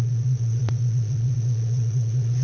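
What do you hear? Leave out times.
A steady low hum, with a lifter's short breaths and sniffs under the barbell as he readies for a bench press set.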